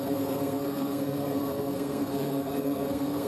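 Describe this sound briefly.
Grumman C-2A Greyhound's two Allison T56 turboprop engines and propellers running steadily at taxi power, heard from inside the cockpit.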